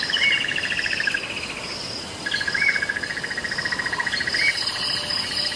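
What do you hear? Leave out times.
Insects chirping and trilling.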